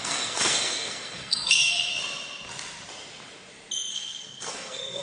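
Badminton rally: sharp racket hits on a shuttlecock, with sneakers squeaking on the hardwood gym floor twice, about one and a half seconds in and again near four seconds.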